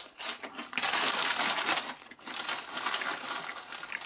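Foil-lined plastic snack bag crinkling and rustling as a hand rummages inside it for the snack fries, with brief louder crackles in the first half-second and a busy stretch of crackling from about a second in.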